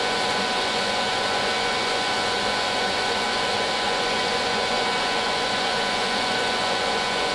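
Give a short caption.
TIG welding on a cracked cast-iron turbo exhaust housing: a steady hiss with a few faint steady tones, holding even with no starts or stops.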